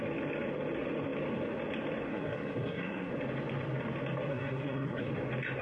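A house fire burning close to a doorbell camera, heard through the camera's small microphone as a steady rushing noise with a few faint pops.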